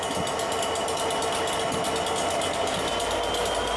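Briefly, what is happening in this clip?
Passenger coaches rolling through a station.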